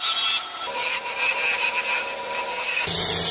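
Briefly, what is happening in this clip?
A hand-held turning chisel cutting a spinning wooden spindle on a wood lathe, a continuous scraping hiss of shavings coming off the wood.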